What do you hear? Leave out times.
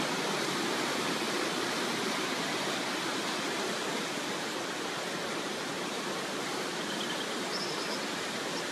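Rapids of a fast mountain river rushing over rocks: a steady, even rush of water that does not change.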